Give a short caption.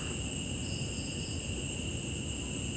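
Crickets trilling steadily.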